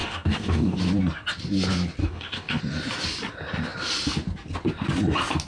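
Two Staffordshire bull terriers play-fighting, growling at each other in a string of short growls. The growls are loudest at the start and again near the end.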